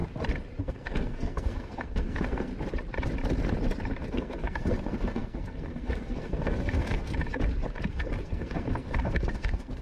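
Mountain bike riding down a rough singletrack trail: tyres rattling over rocks and roots, and the chain and frame clattering in quick, irregular knocks. A steady low rumble of wind on the microphone runs underneath.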